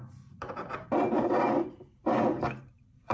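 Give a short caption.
Glass perfume bottle scraping and rubbing against its cardboard box and insert as it is handled and pushed into the box: a string of short rasping rubs with a few knocks.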